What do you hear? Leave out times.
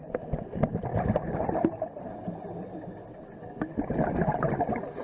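Scuba diver breathing through a regulator underwater.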